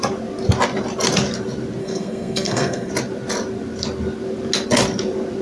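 Scattered light clicks and taps as a computer mouse's circuit board and cable are handled on a wooden desk, with the sharpest knocks about a second in and again near the end, over a faint steady hum.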